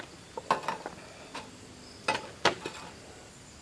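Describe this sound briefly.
Steady high-pitched chorus of night insects in a tropical forest.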